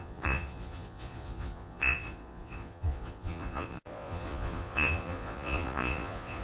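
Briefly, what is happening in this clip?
A stone pestle grinding fried chillies and garlic in oil in a stone mortar (Indonesian cobek and ulekan). It makes a steady scraping, crushing noise, with four sharp knocks of stone on stone spread through it.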